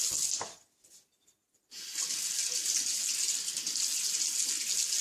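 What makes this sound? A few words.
water tap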